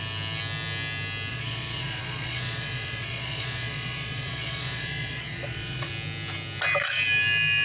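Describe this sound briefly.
Electric hair clippers running with a faint, steady buzz as they trim a Persian cat's fur.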